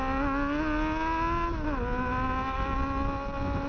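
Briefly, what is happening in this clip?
Sport motorcycle's engine pulling through the gears at highway speed.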